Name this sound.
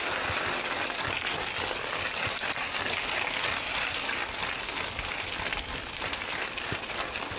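bicycle tyres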